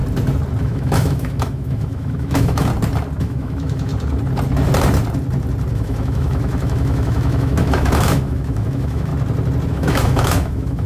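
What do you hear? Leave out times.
Gorenje SensoCare washing machine spinning an unbalanced bedsheet load, its drum banging rapidly and hard over a heavy low hum.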